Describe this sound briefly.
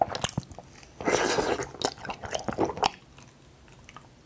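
Close-miked chewing of octopus skewer pieces: wet, rapid smacking and squishing mouth sounds.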